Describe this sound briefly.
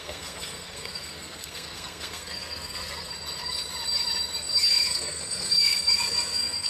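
Railway passenger train rolling with its wheels squealing in steady high tones over a rumble and occasional rail clicks.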